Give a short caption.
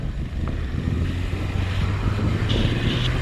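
Motorcycle engine running at steady cruising speed.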